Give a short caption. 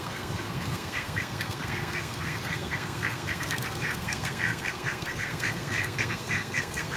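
Ducks calling.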